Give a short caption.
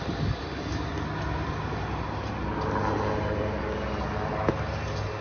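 Distant HAL Light Combat Helicopter in flight, its rotor and Shakti turboshaft engines giving a low steady drone under background hiss.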